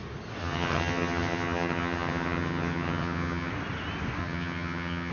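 Steady outdoor background hiss that comes up about half a second in and holds, with a few faint high chirps.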